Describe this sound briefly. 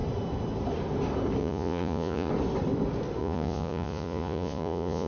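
Tatra tram wheels rolling over a temporary climbing switch laid on top of the tram track, steel wheels clattering and knocking over its ramps and overlay rails.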